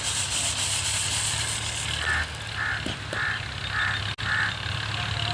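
A bird calls five times in quick succession, about two calls a second, over a steady low outdoor rumble.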